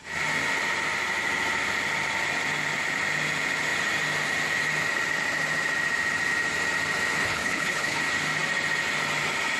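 Bench grinder converted to a belt sander, running with steel pressed against the abrasive belt: a steady grinding hiss with a high whine, starting abruptly about half a second in. A faint low throb comes about twice a second underneath.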